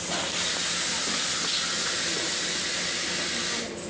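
Bus pneumatics hissing air steadily for about three and a half seconds as the bus pulls in at a stop, then cutting off, over the low hum of the bus engine.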